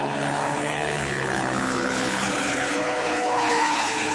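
Racing quad (ATV) engines running hard, their notes rising and falling in pitch as the riders rev and shift, with a second engine's note climbing near the end.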